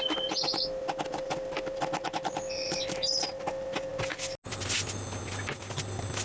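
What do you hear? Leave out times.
A knife cutting pork belly on a plastic cutting board: a run of quick cuts and taps on the board.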